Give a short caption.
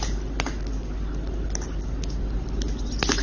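Wood campfire crackling, with irregular sharp pops.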